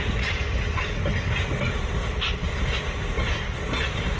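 Vintage passenger coaches rolling slowly away over jointed track, the wheels giving irregular clicks and knocks over a low steady rumble.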